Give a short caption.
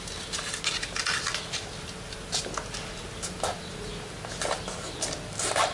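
A sheet of white paper being folded and creased by hand on a wooden table: repeated crisp rustles and swishes, with scattered light clicks.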